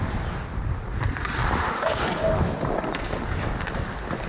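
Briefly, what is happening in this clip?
Ice hockey skates scraping and carving on rink ice, close to the microphone, with sharp clicks of a stick blade on the puck and on the ice.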